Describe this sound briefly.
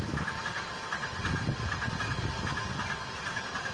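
Freight train of container wagons rolling past.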